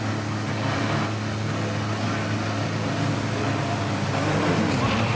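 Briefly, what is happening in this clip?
Race-prepared drag trucks' engines held at high revs during burnouts, a loud steady drone.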